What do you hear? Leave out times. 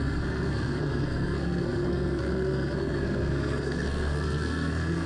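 Single-engine light airplane's piston engine and propeller running steadily at low power while taxiing, heard from under the wing.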